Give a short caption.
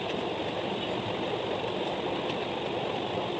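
Steady whoosh of a ceiling fan running at speed, with faint rustling of clothes now and then.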